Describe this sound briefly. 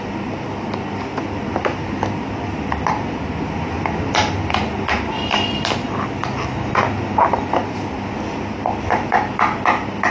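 Bubbles of a silicone pop-it fidget toy being pushed in by fingers, popping in quick runs of sharp clicks with short pauses between the runs.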